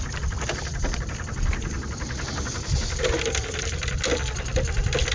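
Small battery-powered aerator pump on a plastic live-shrimp bait jar buzzing with a fast, even rattle. Sharp plastic clicks and knocks come as the jar is handled, and wind rumbles on the microphone underneath.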